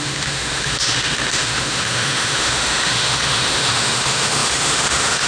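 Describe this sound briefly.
HO scale model train, a diesel locomotive pulling passenger cars, running past on sectional track.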